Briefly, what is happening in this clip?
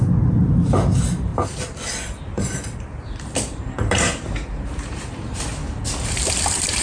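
Knife blade knocking on a wooden chopping board while raw lamb is sliced, many short sharp knocks.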